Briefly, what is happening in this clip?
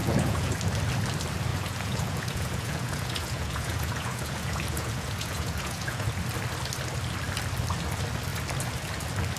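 Steady rain falling and splashing on a wet paved surface, with many separate drop ticks.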